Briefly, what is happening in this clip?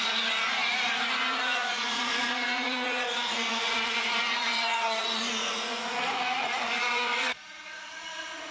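Several 100cc two-stroke kart engines running at high revs, their pitches wavering with the throttle.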